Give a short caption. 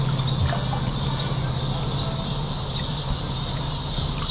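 Steady rush of flowing river water.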